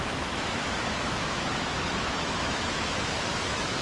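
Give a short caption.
Rushing water of a mountain stream.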